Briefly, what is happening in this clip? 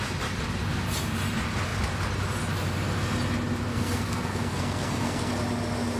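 Loaded coal hopper cars rolling past, a steady rumble with scattered sharp clicks of steel wheels on the rails.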